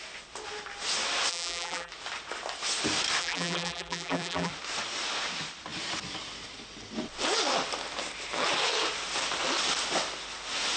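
A clothing zipper being pulled, loudest in two quick runs about seven and eight and a half seconds in, amid rustling of clothes and shoes being handled.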